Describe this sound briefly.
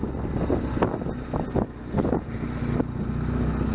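BMW R1200GS boxer-twin motorcycle engine running on the road, with wind rushing over the microphone.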